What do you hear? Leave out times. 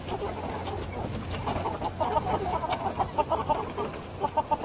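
A flock of meat chickens clucking softly.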